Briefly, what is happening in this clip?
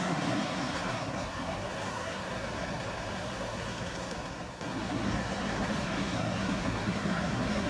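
Hydrema 912 dump truck's diesel engine running.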